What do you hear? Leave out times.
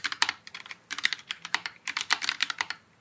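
Typing on an Akko Doraemon Macaron 5108B mechanical keyboard fitted with Akko Jelly Pink switches: a fast, steady run of keystroke clacks, broken by a few brief pauses.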